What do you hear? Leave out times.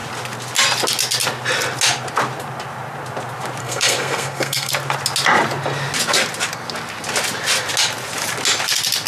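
Ratchet wrench and socket clicking and clinking on the engine as cylinder head bolts are given their final angle-torque turn of 120 degrees through a torque angle gauge. Irregular clicks come in short clusters.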